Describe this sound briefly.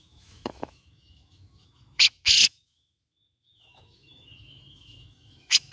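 Grey-cheeked bulbul (cucak jenggot) calling.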